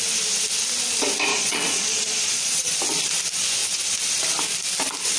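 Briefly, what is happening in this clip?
Baby potatoes frying in oil in a nonstick pan.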